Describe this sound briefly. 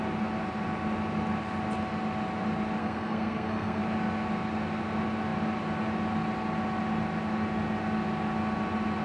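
A steady mechanical hum with several fixed tones.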